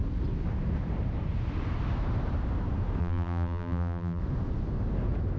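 Steady wind buffeting and rumbling on the microphone of a moving camera, with road and traffic noise underneath. It swells briefly about one and a half seconds in.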